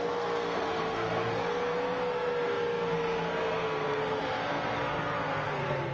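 Two drag-racing super sedans, a Plymouth 'Cuda and a Ford Escort, doing burnouts: engines held at high revs with their rear tyres spinning in smoke. The engine note stays high and steady, then eases down near the end.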